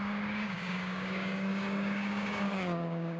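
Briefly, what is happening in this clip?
Rally cars driven hard on a tarmac stage, one after another. Each engine revs up through the gears, with the pitch dropping at each gear change and quick up-and-down revs while slowing for a bend.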